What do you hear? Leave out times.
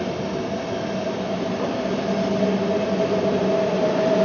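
VR double-deck InterCity train running past on the station tracks, its rumble growing steadily louder.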